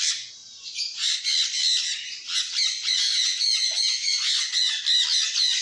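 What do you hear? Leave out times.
A flock of sun conures screeching, many rapid shrill calls overlapping almost without pause.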